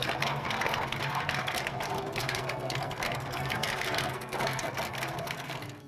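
Hand-cranked stainless-steel honey extractor spinning frames of comb: a steady run of gear whirring and rattling over a low hum, dying away near the end.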